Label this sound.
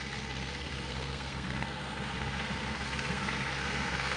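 hay baler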